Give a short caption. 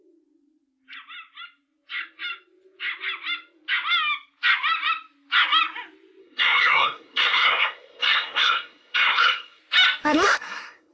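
A dog whimpering and yipping.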